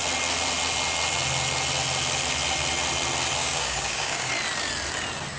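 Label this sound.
polisher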